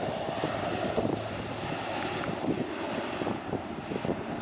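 British Aerospace ATP turboprop freighter running at take-off power as it rolls and lifts off. A steady engine and propeller noise is mixed with heavy wind buffeting on the microphone.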